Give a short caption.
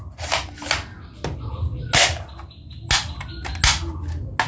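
Hollow plastic toy guns being handled: sharp clicks and clacks at irregular intervals as they are picked up, knocked against each other and set down on the pile, with softer plastic rustling and clattering between.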